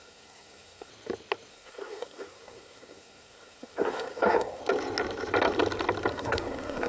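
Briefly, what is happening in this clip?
Mountain bike riding over dirt singletrack.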